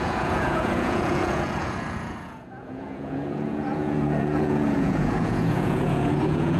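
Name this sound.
motorcycle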